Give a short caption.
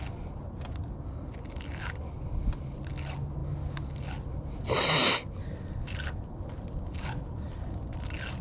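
Fishing reel and line being handled by hand to clear loose, tangled line: scattered small clicks and scrapes.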